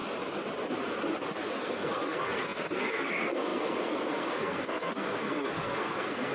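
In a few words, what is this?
insect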